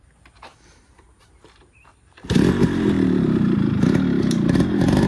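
Yamaha RX135's single-cylinder two-stroke engine starting: a few faint clicks, then it catches suddenly about two and a half seconds in and runs loud, being revved with the pitch rising and falling.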